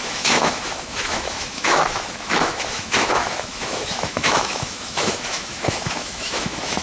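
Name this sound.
footsteps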